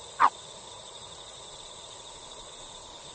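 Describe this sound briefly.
Outdoor evening ambience at a lakeside campsite: a steady background with a constant high thin whine, broken by a few short sharp chirp-like tones.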